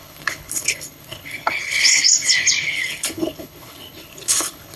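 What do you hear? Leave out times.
Steel cleaver chopping on a wooden chopping block.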